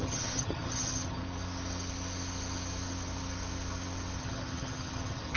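Air hissing through a vape pen as it is drawn on: two short puffs, then one long steady draw of about four seconds that stops suddenly.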